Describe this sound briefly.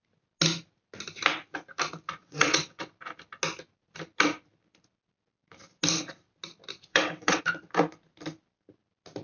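Screwdriver being worked on the plastic cyclone unit of a Dyson Cinetic Big Ball vacuum: irregular hard-plastic clicks, ticks and rattles, in bursts separated by short pauses.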